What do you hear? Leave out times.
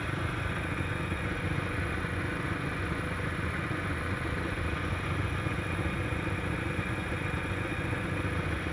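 Quad bike engine idling steadily.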